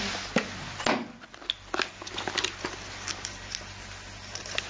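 Hands loading film into a film camera: light rustling and small clicks of plastic and metal parts as the film is pulled from its spool and threaded into the mechanism, with one sharp click about a second in.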